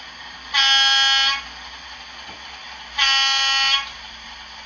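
Two short blasts of a British Rail Class 37 diesel horn, played through the small loudspeaker of a sound-fitted Bachmann model locomotive. Each blast lasts under a second, about two and a half seconds apart, over a faint steady hum.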